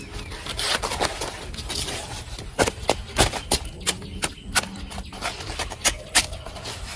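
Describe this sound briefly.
Fresh banana leaves rustling as they are handled and spread out.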